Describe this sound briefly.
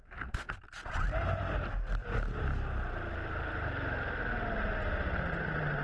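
Traxxas remote-control car tumbling over on sand.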